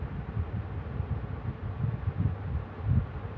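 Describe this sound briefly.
Uneven low rumble of moving air buffeting the microphone, over a faint steady hum.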